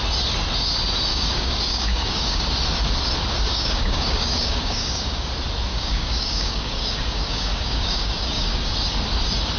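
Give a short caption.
Summer insects calling steadily in the park's trees, high and continuous, with a fast repeating pulsed call and some bird calls over a low rumble.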